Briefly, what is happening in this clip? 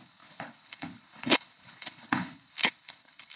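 Soft thuds of air-cushioned shoe heels on a wooden floor.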